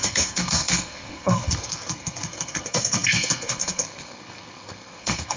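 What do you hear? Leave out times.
Typing on a computer keyboard.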